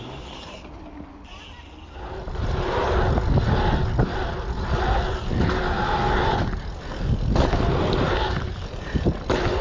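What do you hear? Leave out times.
Specialized P2 dirt-jump bike riding an asphalt pump track.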